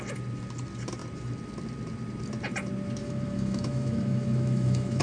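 Plastic scraping and rattling as a cigarette-lighter socket is threaded into a hole in a black plastic dash panel, with a few light clicks. Under it runs a low steady hum that grows louder toward the end.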